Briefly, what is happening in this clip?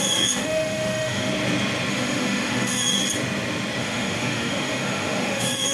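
Electric band saw running steadily as it slices through a whole hilsa fish.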